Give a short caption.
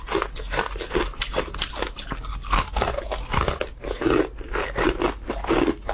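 A person biting and chewing soft crunchy ice close to a clip-on microphone: a dense, unbroken run of crisp crunches.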